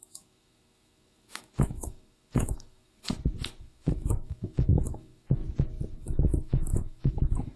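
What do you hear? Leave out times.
Stylus tapping and scratching on a tablet while writing by hand, in dull knocking strokes. There are two single taps.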